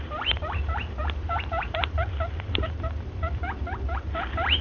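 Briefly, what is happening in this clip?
Rabbit squeaking.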